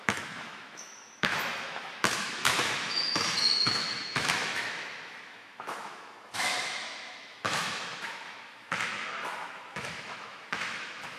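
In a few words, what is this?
basketball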